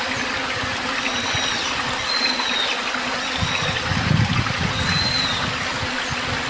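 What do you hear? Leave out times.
Steady rush of running water.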